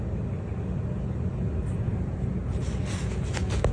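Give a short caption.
Brown paper napkins crinkling and tearing in irregular bursts as a cat pounces on them and claws at them, over a low steady hum.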